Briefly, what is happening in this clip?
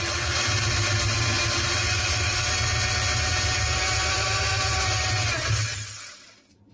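Electric drill running steadily as a 1/4-inch bit bores into a black plastic sink drain pipe.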